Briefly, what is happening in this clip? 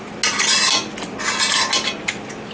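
Metal spoon scraping and clinking against a two-handled metal pot, in irregular strokes with short pauses, as the last of the ramen broth and noodles is scooped up.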